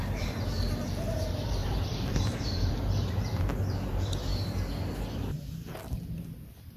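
Cats eating fish scraps from a plate: chewing with many small clicks over a steady low hum, and a few short bird chirps. It gets quieter about five and a half seconds in.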